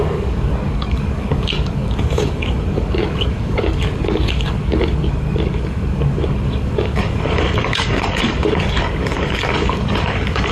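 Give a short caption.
Close-up chewing and mouth sounds of a person eating, with a few scattered crunches.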